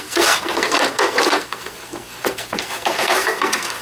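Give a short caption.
Older domestic electric sewing machine stitching a hem in denim.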